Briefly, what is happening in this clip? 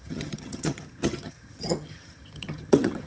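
A series of irregular knocks and clicks, about a dozen spread unevenly with short quiet gaps.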